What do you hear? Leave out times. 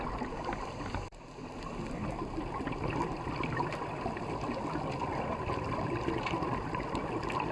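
Scuba divers' exhaled bubbles gurgling and hissing underwater, rising and falling in slow swells.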